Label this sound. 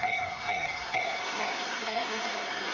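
freight train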